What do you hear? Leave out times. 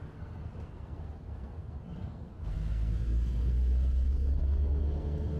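A vehicle on the move.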